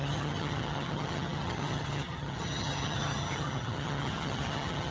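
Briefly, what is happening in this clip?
Empty bauxite freight wagons rolling past on the rails: the steady rumble of steel wheels over the track.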